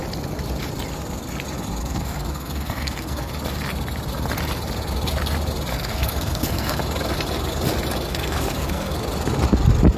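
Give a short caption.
Small live-steam garden-railway locomotive drawing closer and passing, its steam hissing and its wheels clicking over the track, growing slowly louder.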